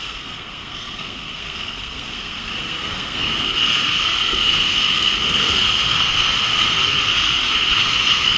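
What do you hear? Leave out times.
Skis sliding on groomed snow with wind rushing over a helmet-mounted action camera at skiing speed.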